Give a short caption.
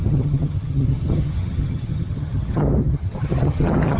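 Strong wind buffeting the microphone over the rush of waves along the hull of a sailing yacht driving through rough seas.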